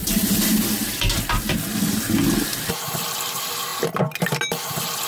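Kitchen tap water pouring steadily into a stainless steel colander as soaked wakame seaweed is rinsed in the sink. A few light knocks come about three and a half seconds in.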